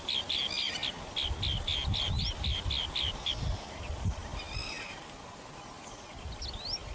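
Red-wattled lapwing calling: a fast run of sharp, high notes, about five a second, that stops about three seconds in, followed by a few single high calls.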